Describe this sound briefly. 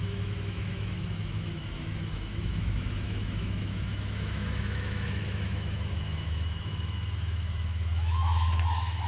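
A steady low engine-like hum.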